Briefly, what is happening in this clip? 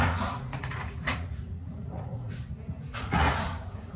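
Plastic toilet seat and lid knocking and clicking against the china bowl and hinge fittings as it is fitted and handled. Sharp knocks come at a few separate moments.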